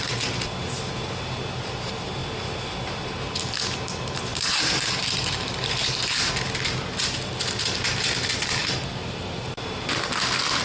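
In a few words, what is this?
plastic sheet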